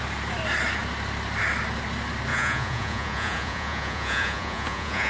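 Fire engine's diesel idling steadily, with a short chirp repeating about once a second.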